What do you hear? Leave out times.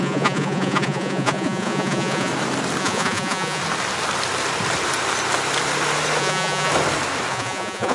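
Tyre and road noise on a dirt-and-gravel forest road, heard inside a moving Toyota 4Runner's cabin: a steady hiss with scattered pops of stones under the tyres.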